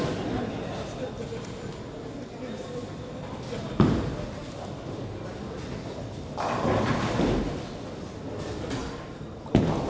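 Bowling-alley noise in a large hall: a sharp thud about four seconds in, a clattering crash of pins lasting about a second a little past halfway, and a bowling ball thudding onto the lane near the end, over background chatter.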